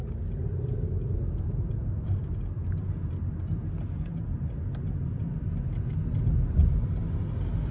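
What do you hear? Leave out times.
A car driving, with a steady low rumble of engine and road noise.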